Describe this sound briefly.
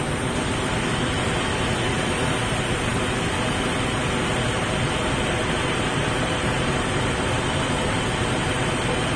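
Sawmill band saw running steadily and cutting wood fed by hand through its blade: a loud, constant machine noise with a steady hum.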